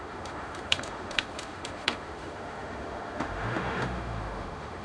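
Sharp clicks and knocks of broken concrete and brick rubble being stepped on or shifted: a quick run of them, then one more near the end. A brief low drone about three seconds in.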